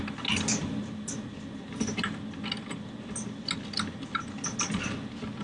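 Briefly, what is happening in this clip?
Computer keyboard typing.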